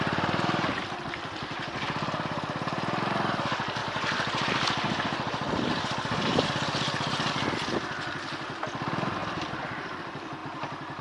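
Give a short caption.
Motorcycle engine running under the rider, with a steady firing pulse.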